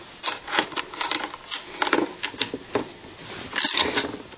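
Light, irregular clicks and taps of the 4 mm Allen screws being undone and the rear mudguard being worked loose on a motorcycle, with one short scrape about four seconds in.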